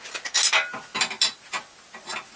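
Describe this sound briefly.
Steel flat bars and short square-tube pieces being set down, shifted and clamped on a steel welding table: scattered metallic clinks and knocks, with screw clamps being tightened down on the steel.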